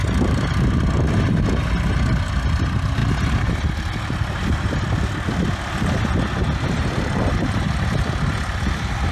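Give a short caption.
Diesel tractor engines running: a Massey Ferguson 260 pulling a loaded soil trolley and a front-loader tractor working alongside.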